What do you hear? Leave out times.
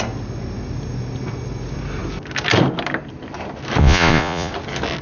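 A door chain lock being slid and unhooked: a few sharp metallic clicks and rattles.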